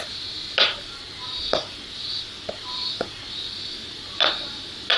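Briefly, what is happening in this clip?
Silicone bubble pop ball squeezed by hand, its bumps snapping in and out with about eight sharp, irregularly spaced clicking pops.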